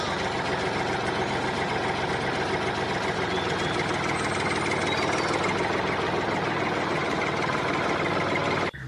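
Tractor engine running steadily at an even pace. Near the end it stops suddenly and gives way to a short high whistle-like tone.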